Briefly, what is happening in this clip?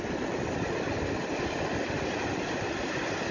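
Sea surf breaking and washing up onto a sandy beach: a steady rushing noise with a low rumble underneath, from rough waves.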